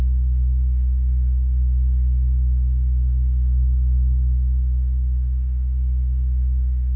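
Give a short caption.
Mobile phone call tones: a few short beeps over a hiss.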